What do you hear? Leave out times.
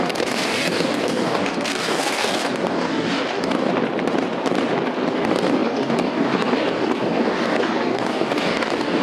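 Many fireworks and firecrackers going off at once in a dense, continuous crackle of bangs and pops.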